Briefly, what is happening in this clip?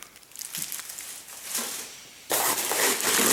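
Clear plastic bag and paper packing being handled, rustling and crinkling.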